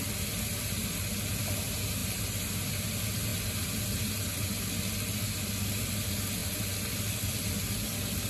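Chicken pieces frying in a nonstick pan: a steady sizzle with a low, even hum underneath.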